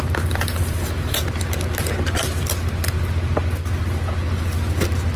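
Cardboard box being opened by hand: sticky tape peeled off the flap and the card flap pulled open, a string of sharp crackles and clicks, the loudest about one and two seconds in, over a low steady hum.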